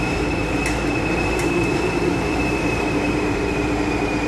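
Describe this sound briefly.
Custom-built tracked rice combine harvester running loudly, a steady mechanical din topped by a high whine.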